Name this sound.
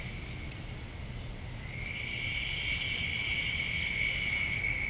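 insect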